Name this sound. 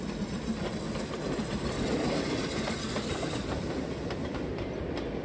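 steam train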